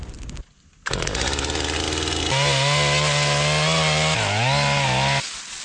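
Two-stroke chainsaw cutting branches on a brush pile. It runs at a lower speed, is opened to full throttle about two and a half seconds in, and its pitch dips briefly near the end as it bogs under load, then recovers. It stops abruptly.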